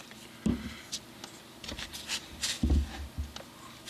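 Handling noises at a workbench as a glue bottle and a guitar body are moved about: a sharp knock about half a second in, light rustling and small clicks, then a duller thump near three seconds.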